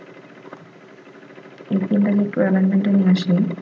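Voice-over speech only: low background hiss for about two seconds, then the narrator speaks for about one and a half seconds in drawn-out, level-pitched syllables.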